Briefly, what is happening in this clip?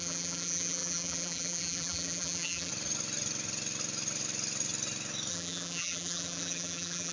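A diesel excavator engine running steadily at low revs.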